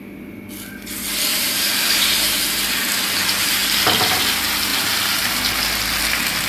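Marinated sole fillet sizzling in hot oil in a non-stick frying pan, the sizzle starting about half a second in as the fish goes into the oil and then holding steady.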